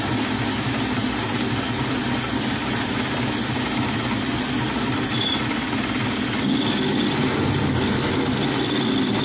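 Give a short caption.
Metal lathe running, spinning a thin metal pin in its three-jaw chuck while the cutting tool works it. A steady machine hum that swells louder in stretches.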